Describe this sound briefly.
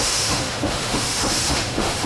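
C2 class 0-8-0 narrow-gauge steam locomotive working along the track with steady, hissing exhaust chuffs. It grows louder as it approaches and passes close by.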